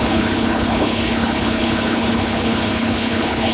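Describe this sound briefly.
Shop air compressor running with a steady, unchanging hum while a tire is inflated through an air chuck.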